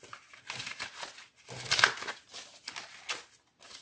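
Paper dollar bills rustling and crinkling as they are handled and folded, in a series of short irregular rustles, the loudest about two seconds in.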